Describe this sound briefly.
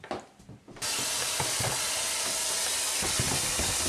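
Kitchen tap running full, cold water splashing into a stainless-steel bowl of freshly cooked spätzle in a steel sink to chill them.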